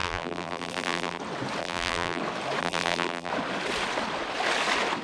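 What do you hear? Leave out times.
Shallow river current rushing and splashing past the low-held camera, with wind buffeting the microphone.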